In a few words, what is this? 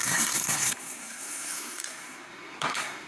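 pouring liquid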